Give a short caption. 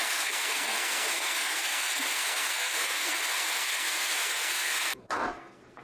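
Steady rush of a small waterfall cascading into a rock pool.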